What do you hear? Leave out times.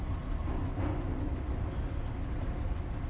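Concrete mixer truck's diesel engine running, heard from inside the cab as a steady low rumble.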